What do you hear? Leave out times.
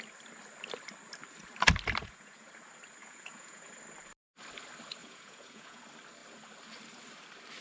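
Water sloshing and trickling under a steady high chirring of insects.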